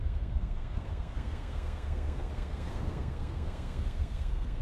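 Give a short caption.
Sea waves washing against a rocky shore, an even rush of surf with wind rumbling on the microphone.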